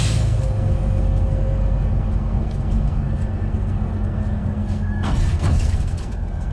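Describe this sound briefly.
Wright Gemini 2 double-decker bus heard from inside the passenger saloon while under way: a steady engine and road rumble with whines that fall in pitch as it slows.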